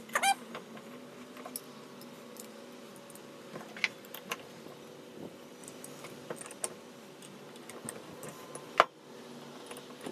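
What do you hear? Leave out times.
Metal-on-metal clinks and clicks as a wrench and a thin steel rod work on a stainless steel butterfly valve to strip off its handle lock: a few sharp, separate clinks spread over a steady low hum.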